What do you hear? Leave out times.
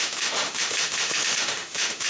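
Keys and typebars of a 1960 Smith-Corona Galaxie manual portable typewriter clacking in rapid, steady typing.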